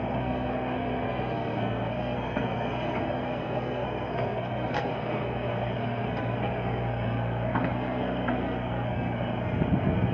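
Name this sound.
excavator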